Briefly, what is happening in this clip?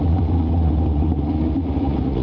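Yamaha motorcycle engine riding through its gears.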